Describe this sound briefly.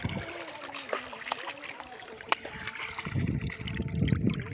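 Water splashing and trickling around a hooked catfish lifted on a fishing line from the river, with a few sharp clicks.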